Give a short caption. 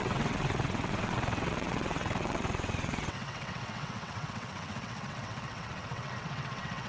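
MV-22 Osprey tiltrotor's twin turboshaft engines and proprotors running, heard over several cut-together shots.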